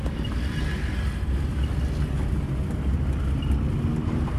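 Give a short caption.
A car driving, heard from inside the cabin: a steady, loud low rumble of engine and road noise.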